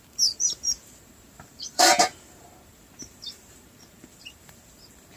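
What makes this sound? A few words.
bird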